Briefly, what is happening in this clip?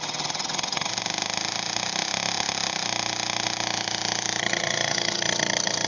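Push-pull solid-state Tesla coil firing sparks into the air from its breakout point, a steady pitched buzz set by its 555-timer interrupter.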